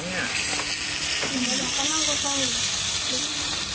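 Beef sizzling in a hot pan over a flame, a steady hiss under people's talk.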